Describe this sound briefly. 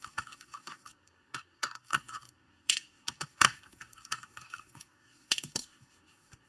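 Small screwdriver working the screws out of an Acer Aspire 3 laptop's plastic bottom cover: a busy run of clicks, scrapes and light taps.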